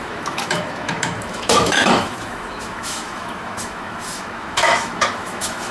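Metal ladle clinking against a stainless-steel pot, with the pot's glass lid set down on it in a loud clatter about two seconds in. A few light clicks come before it, and a second sharp clink follows near five seconds.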